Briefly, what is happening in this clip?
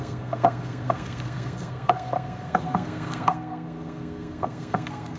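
Hands squeezing and mixing a mash of boiled potato and shredded chicken in a glass bowl, with irregular sharp clicks and light knocks of fingers against the glass, some ringing briefly. A steady low hum runs underneath.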